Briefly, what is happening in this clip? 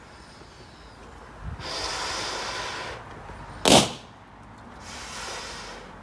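Breath blown in long puffs into a 16-inch pearlised latex balloon, five exhales with short quiet gaps for inhaling.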